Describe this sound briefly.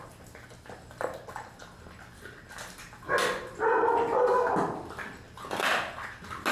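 A Kelpie mix dog chewing raw beef tail, with wet smacking and bone crunching in short irregular bites.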